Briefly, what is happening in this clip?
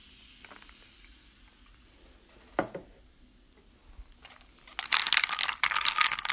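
Sparkling guava juice poured from a glass bottle into a glass of iced green tea, with ice and a metal straw clinking and tapping against the glass.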